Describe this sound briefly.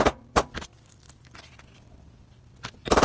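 Ball-peen hammer striking a steel hole punch to punch circles out of paper.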